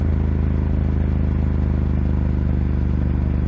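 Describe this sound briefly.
Ducati Scrambler 1100's air-cooled L-twin engine through a Termignoni exhaust, heard riding along at a steady cruise.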